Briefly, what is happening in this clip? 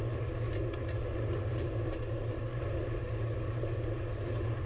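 Steady wind and road rumble on the microphone of a camera riding along on a road bicycle.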